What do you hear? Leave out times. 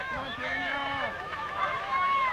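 Several voices shouting and calling out at once, overlapping and indistinct, with no clear words.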